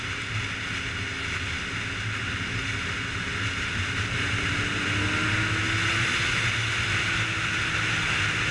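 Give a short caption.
Sport motorcycle riding at road speed, heavy wind rush on the camera's microphone over an engine note that rises and falls.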